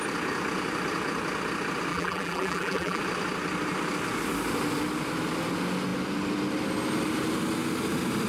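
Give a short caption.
Fire engines' diesel engines running as the trucks pull out and drive off, the engine pitch rising and falling a few times, over steady road noise.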